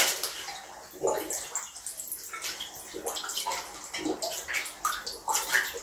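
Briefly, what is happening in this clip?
Water sloshing and splashing in a clogged toilet bowl as it is pumped by hand to clear the blockage. It comes in irregular strokes.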